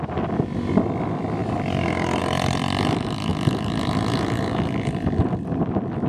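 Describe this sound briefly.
Honda XR250 Tornado's single-cylinder four-stroke engine running under throttle as the trail bike rides on beach sand.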